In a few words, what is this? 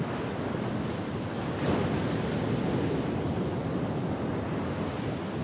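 ocean waves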